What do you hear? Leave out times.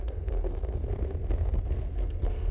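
Wind rumbling over the microphone of a handlebar-mounted camera on a moving road bike, with scattered clicks and rattles from the bike.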